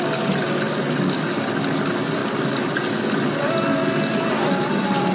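Tap water running steadily, with a faint tone in the background.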